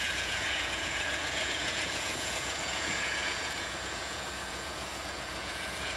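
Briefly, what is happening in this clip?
Union Pacific diesel freight locomotive and train rolling past with a steady diesel rumble and wheel-on-rail noise.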